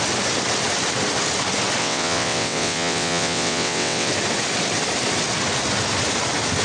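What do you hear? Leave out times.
Heavy rain pouring onto a sailboat's deck and cockpit canvas, heard from inside the cabin as a loud, steady hiss.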